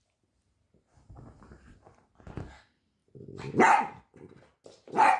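French bulldog puppy playing: low rumbling growls, then two sharp barks, the first about four seconds in and the second just over a second later.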